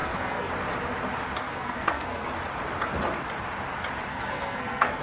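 A dog licking at a small plastic tub, with scattered soft clicks and taps of its tongue and teeth on the container over a steady background hiss.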